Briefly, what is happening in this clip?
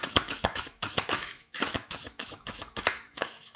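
A deck of oracle cards being shuffled by hand: bouts of rapid card clicks.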